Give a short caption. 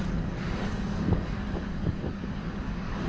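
Wind buffeting the microphone in gusts, a loud low rumble that swells and fades, with a few sharp clicks.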